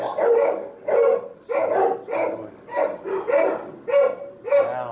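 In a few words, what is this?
dog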